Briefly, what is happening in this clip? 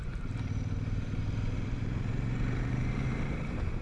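Royal Enfield Super Meteor 650's parallel-twin engine running on the move, with wind noise on the microphone.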